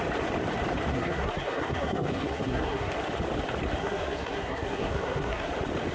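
Wind buffeting the microphone, an uneven low rumble.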